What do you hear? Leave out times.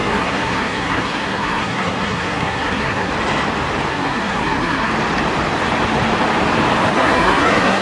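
Freeway traffic on a snow-covered road: a steady rush of tyres and engines.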